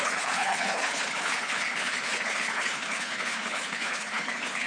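Live audience applauding, with one voice cheering in a rising and falling whoop in the first second.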